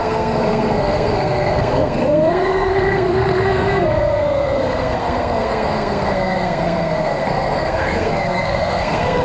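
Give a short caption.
Traxxas UDR radio-controlled truck driving, heard on board: its electric motor and drivetrain whine rises and falls in pitch as it speeds up and slows, over a rumble of tyres on rough ground.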